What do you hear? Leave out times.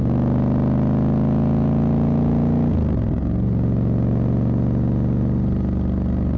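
Triumph Scrambler 1200 XC's 1200 cc parallel-twin engine and exhaust on the move, loud, its pitch climbing as it accelerates and dropping back at each upshift, several times over.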